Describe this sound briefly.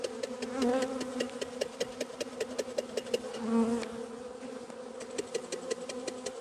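Honeybees buzzing in a steady hum.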